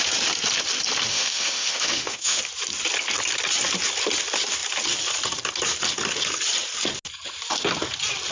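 Wet gravel-laden concrete being tipped from buckets into wooden formwork, a gritty scraping and sliding full of small crunches. The sound drops out briefly about seven seconds in.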